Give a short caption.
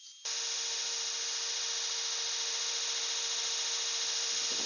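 Northridge belt grinder running with metal pressed against its abrasive belt: a loud, steady grinding hiss over a constant hum.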